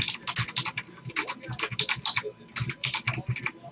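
Typing on a computer keyboard: a quick, irregular run of keystroke clicks as a short list of words is typed.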